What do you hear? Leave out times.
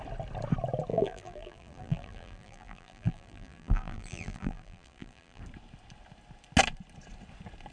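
Underwater sound heard through a diving camera.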